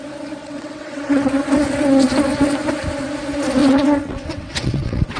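A swarm of angry ground-nesting wasps buzzing around their freshly dug-out nest: a steady low drone that swells loud about one and a half seconds in. Near the end it gives way to rustling and sharp knocks.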